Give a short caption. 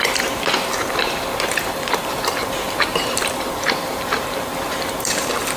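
Eating sounds at a table: chewing, with small irregular clicks and taps of a spoon and fork against china plates and bowls.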